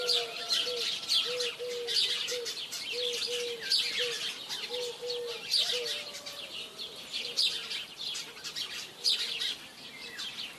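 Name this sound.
rooster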